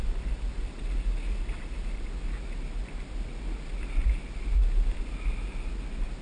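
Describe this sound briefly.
Deep wind-and-motion rumble on a GoPro riding a mountain bike down a dirt singletrack, with tyre noise on the dirt and a few short rattles from the bike.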